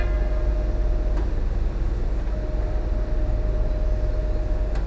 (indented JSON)
{
  "title": "housing complex, mateckiego street - new apartments",
  "date": "2019-06-06 10:36:00",
  "description": "construction site at the Mateckiego street. Once a small and quiet housing complex grew over the years. New apartments are being build all around the area. Construction site sounds bother the inhabitants as the works start around five in the morning, also at weekends. Only the deer that live on the grassland nearby don't seem to care. Even when there are heavy thumps and noise from the site, they don't even wake up from their sleep. The construction impacts the inhabitants on many levels. Grass spots where people used to walk their dogs have been fenced to store the building materials. A makeshift soccer field has been removed as well. Usual sounds of kids playing soccer also therefore vanished from regular weekend soundscape. (roland r-07)",
  "latitude": "52.46",
  "longitude": "16.90",
  "altitude": "98",
  "timezone": "Europe/Warsaw"
}